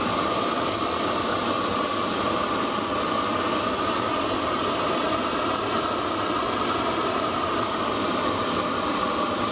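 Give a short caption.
A few small clicks.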